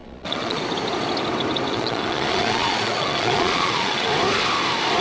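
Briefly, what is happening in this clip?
Lexus SC400's 1UZ-FE V8 engine running.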